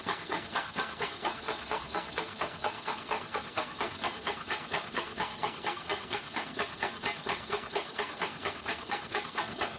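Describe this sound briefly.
BSP 700 air piling hammer driving a steel sheet pile down.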